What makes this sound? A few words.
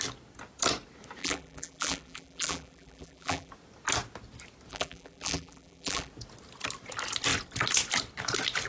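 slime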